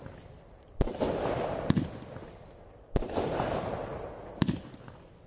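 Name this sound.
firework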